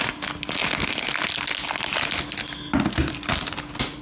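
Plastic card sleeves crinkling and rigid plastic card holders clicking against each other as a stack of trading cards is handled, with two sharper knocks a little after three seconds in.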